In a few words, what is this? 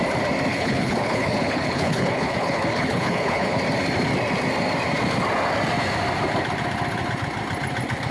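train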